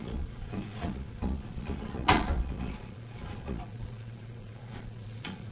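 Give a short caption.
Delta In2ition shower head being screwed by hand onto a taped shower arm: scattered small clicks and scrapes of the fitting and hands.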